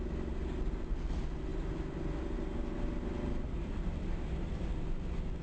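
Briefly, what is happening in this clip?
Diesel engine of a Nissan Diesel U31RCN city bus running under way, heard from inside the cabin: a loud, steady rumble whose engine note rises and falls several times as the bus drives.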